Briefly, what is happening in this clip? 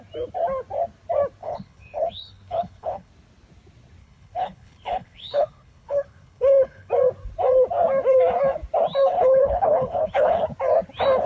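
A small pack of beagles baying while running, several hounds giving quick, short, repeated barks that overlap.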